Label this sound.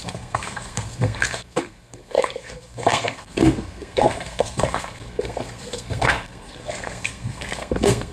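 slime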